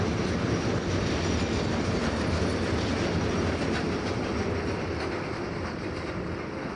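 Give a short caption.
Container freight train's wagons rolling past on the track beside the platform.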